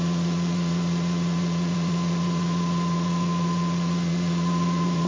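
ReGenX generator prototype and its electric-motor prime mover running at about 3,400 RPM: a loud, steady hum with a fast, even pulse and a constant thin high tone above it.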